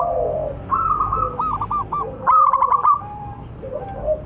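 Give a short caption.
Zebra dove (perkutut) cooing.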